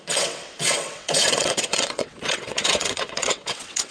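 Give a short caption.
Rapid clicking and clanking of a hand wrench and steel exhaust parts as the exhaust valve actuator is unbolted from the removed muffler.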